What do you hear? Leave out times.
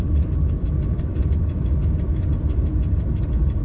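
Cab noise of an electric freight locomotive running along the line.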